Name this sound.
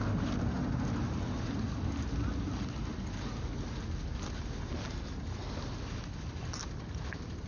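car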